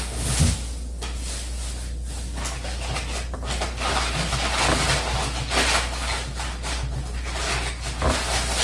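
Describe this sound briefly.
Packaging rustling and crinkling, with scattered light clicks and knocks as items are unwrapped and handled.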